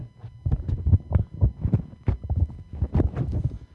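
Microphone handling noise: a dense, irregular run of thumps and rubbing knocks that starts suddenly, loud and close, as the presenter's microphone is fitted or adjusted, dying away near the end.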